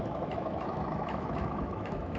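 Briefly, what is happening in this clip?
Heljan O gauge Class 37 model diesel locomotive hauling MGR hopper wagons, giving a steady engine-like running sound.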